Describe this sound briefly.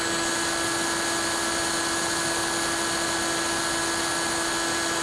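Bixler 2 RC plane's brushless electric motor (NTM 35-30A 1400kv) spinning a 9x6 propeller at a steady throttle, heard from the onboard camera: a steady whine holding one pitch over a constant hiss.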